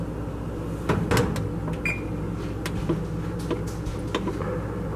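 Electric range's touch-pad controls being pressed to set the bake temperature: scattered soft clicks and one short beep about two seconds in, over a low steady hum.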